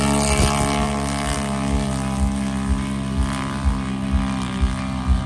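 ATV engine running hard at steady high revs: a loud droning note that holds one pitch.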